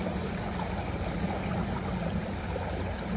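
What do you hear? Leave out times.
Shallow creek water flowing and trickling steadily.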